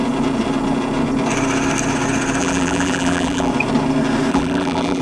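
Drill press running with its bit boring into a resin and grapevine bottle stopper blank: a steady motor hum under a rougher cutting noise that is strongest through the middle, then the sound cuts off abruptly at the end. The bore goes easily.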